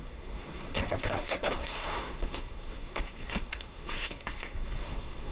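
Oil pastel sticks clicking and rattling against each other and their tray as a hand picks through the box, a run of small, irregular clicks starting about a second in.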